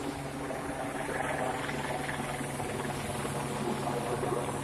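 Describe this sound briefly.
Team cars driving past on a wet road, tyres hissing through standing water, under a steady low hum.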